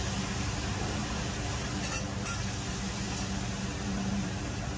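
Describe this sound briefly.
Sliced meat sizzling loudly on a flat iron griddle (teppan).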